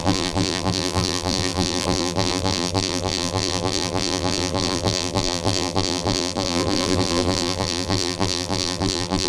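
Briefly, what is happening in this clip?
Homemade Coke-can Stirling engine running, its crank and linkage clicking rapidly and steadily.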